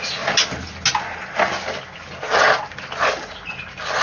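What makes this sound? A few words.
wet sand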